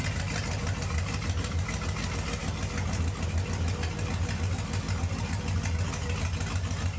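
Used marine 454 (7.4-litre) big-block Chevrolet V8 from a speedboat, running steadily with a low, even beat while it is kept going to warm up.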